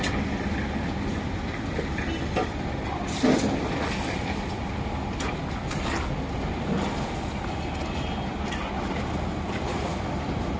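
Steady low rumble of heavy construction machinery, diesel engines running at a busy casting yard, with scattered knocks and one loud bang about three and a half seconds in.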